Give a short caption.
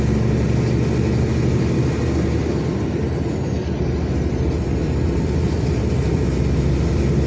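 Steady engine drone and road noise heard from inside the cab of a truck cruising along the highway.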